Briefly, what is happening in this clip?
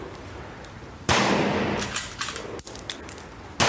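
Eight rifle shots from a CZ 527 bolt-action carbine in 7.62x39mm, each echoing under the range's roof.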